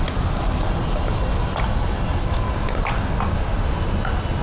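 Scattered light taps and scrapes of a spatula and nonstick pan as cooked food is tipped out of the pan into a terracotta serving bowl, over a steady low hum.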